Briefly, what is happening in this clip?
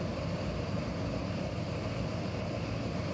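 Fuel-injected 408 cubic inch Ford Windsor stroker V8 idling steadily on an engine dyno, with no revving.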